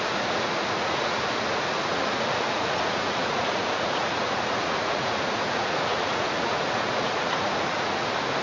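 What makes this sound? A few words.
ambient noise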